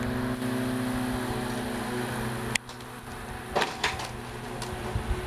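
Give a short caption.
24-volt electric motors of a converted lawn tractor starting up.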